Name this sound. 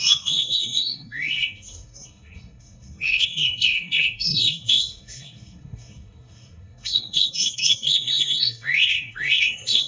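magpie-robin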